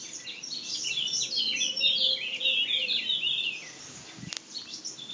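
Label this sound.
bird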